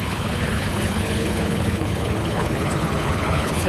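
A jeep's engine running at low speed, heard from inside the open cab as the vehicle rolls slowly onto a fuel station forecourt; the hum gets a little louder about half a second in.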